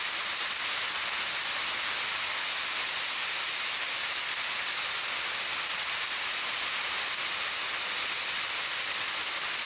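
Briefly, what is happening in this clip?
Waterfall heard from a distance: a steady, even hiss of falling water.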